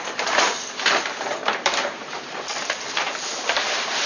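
Paper gift bags and tissue paper rustling and crinkling as they are handled, a busy run of irregular crackles with a slightly quieter patch in the middle.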